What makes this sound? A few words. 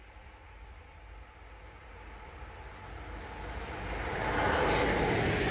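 train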